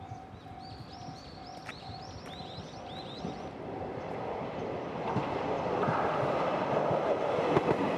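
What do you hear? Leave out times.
A JR Hokkaido 731 series and 733 series electric multiple unit passing close by on a curve, its wheels clacking rhythmically over the rail joints.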